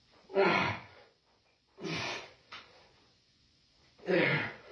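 A man's forceful breaths out, three of them about two seconds apart, one per rep of a dumbbell press; the first is partly voiced, like a grunt.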